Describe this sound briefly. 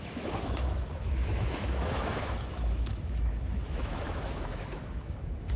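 Wind buffeting the microphone over rushing, splashing river water, with a few sharp clicks.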